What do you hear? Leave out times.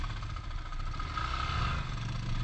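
Vehicle engine running, its pitch rising and falling as it revs up and eases off several times.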